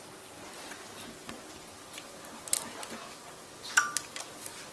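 A few faint clicks as metal tweezers and thread are worked against the overlocker's parts during threading. About four seconds in there is a louder click with a small metallic ring.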